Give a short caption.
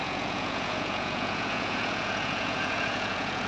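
BEML D50 crawler bulldozer's diesel engine running steadily while the machine pushes soil with its blade.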